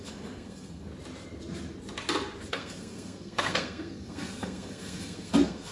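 Handling noises on a desk: a few light knocks and clatters, then one sharper, louder thump near the end.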